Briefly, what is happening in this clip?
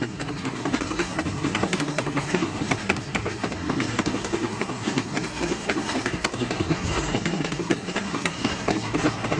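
Serra Verde Express passenger train running along the track, heard from inside a carriage: a steady low rumble with many sharp clicks from the wheels passing over the rails.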